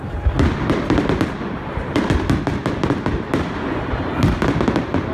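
Fireworks bursting overhead: rapid, sharp cracks and bangs in three quick clusters.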